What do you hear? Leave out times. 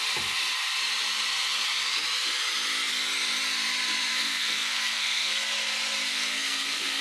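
Cordless drill running steadily, drilling into the top of a wooden bed frame.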